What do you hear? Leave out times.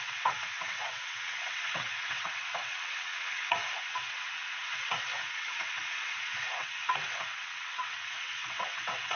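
Pork skin and sliced onion and green onion stir-frying in oil in a hot frying pan: a steady sizzle, with frequent irregular scrapes and taps of two wooden spatulas tossing the food against the pan.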